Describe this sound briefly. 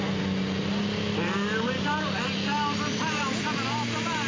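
Case IH 8950 super stock pulling tractor's multi-turbocharged diesel engine at full throttle under load during a pull.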